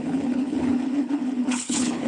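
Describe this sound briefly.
Electric hand (stick) blender running in an aluminium pot, puréeing chopped green herbs into a marinade.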